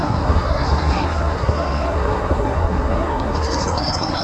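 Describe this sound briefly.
Small birds chirping in short, quick series of high notes, a few times over, above a steady low rumble.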